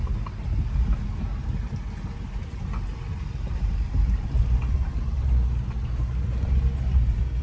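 A 4x4 vehicle driving over a rough off-road track: a steady low rumble of engine and tyres with scattered small knocks and rattles.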